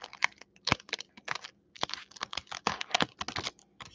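Foil wrapper of a Pokémon trading-card booster pack crinkling and tearing as it is opened by hand: a fast, irregular run of sharp crackles with short pauses between bursts.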